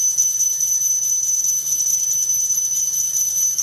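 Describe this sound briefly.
Lathe cutting tool turning a metal sprocket or pulley blank under coolant, giving a steady high-pitched tone over the machine's low hum.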